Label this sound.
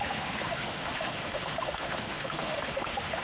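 water trickle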